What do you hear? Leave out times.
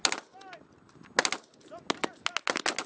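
Small-arms fire from a squad of Marines' rifles.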